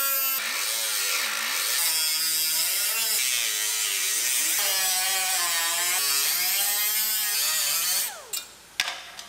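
Air-powered cut-off wheel slicing through automotive sheet metal: a steady whine whose pitch wavers as the wheel bites into the panel and eases off. It stops about seven and a half seconds in, leaving a few faint clicks.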